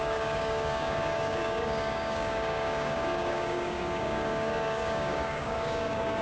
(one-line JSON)
{"title": "Ascolto il tuo cuore, città, I listen to your heart, city. Several chapters **SCROLL DOWN FOR ALL RECORDINGS** - Night with Shruti box in background in the time of COVID19 Soundscape", "date": "2020-05-12 22:43:00", "description": "\"Night with Shruti box in background in the time of COVID19\" Soundscape\nChapter LXXIV of Ascolto il tuo cuore, città. I listen to your heart, city\nTuesday May 12th 2020. Fixed position on an internal terrace at San Salvario district Turin, fifty two days after emergency disposition due to the epidemic of COVID19.\nStart at 10:43 p.m. end at 11:07 p.m. duration of recording 23’52”", "latitude": "45.06", "longitude": "7.69", "altitude": "245", "timezone": "Europe/Rome"}